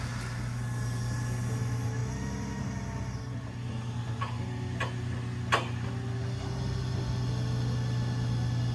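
Water well drilling rig's engine running steadily with a low hum, with a few sharp knocks a little after the middle.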